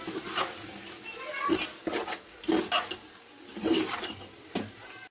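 Long slotted metal spoon stirring and scraping boiled chickpeas in masala around a metal pot while they are sautéed: about half a dozen scrapes and clinks at irregular intervals.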